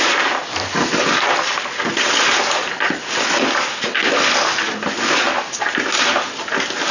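Hands mixing a manty filling of finely chopped raw potato and onion with oil in a plastic bowl: irregular rustling, squishing strokes of the chopped mass.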